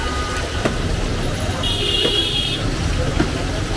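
Street traffic noise with a steady low rumble, and a vehicle horn sounding once for about a second around halfway through; oil sizzling in a wide frying pan under it, with a few light clicks.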